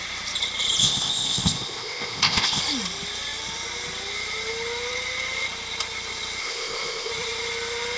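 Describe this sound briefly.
Go-kart drivetrain whining, rising in pitch again and again as the kart accelerates out of each corner, over a steady rush of noise.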